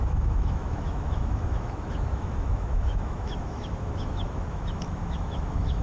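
A bird calling in a quick series of short, high, falling chirps, about two to three a second, starting about half a second in, over a steady low rumble of wind on the microphone.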